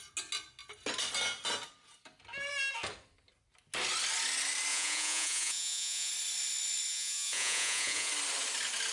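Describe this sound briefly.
Clunks and knocks of a steel exhaust tube being set and clamped in a metal-cutting chop saw.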